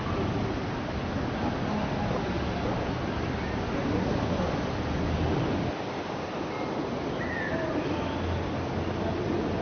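Water cascading down a stepped concrete fountain channel: a steady, even rush with no breaks.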